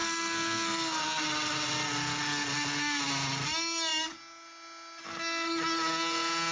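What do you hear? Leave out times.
Milwaukee M12 FUEL oscillating multi-tool making three plunge cuts into a wooden beam. Loud buzzing while the blade is in the wood, and quieter free-running between cuts.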